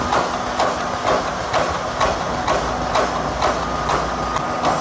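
Pneumatic chicken-cage wire mesh welding machine (DP-AW-1200E+) running at production speed: a sharp stroke about twice a second as the pneumatic electrodes clamp and spot-weld each cross wire, over a steady hum.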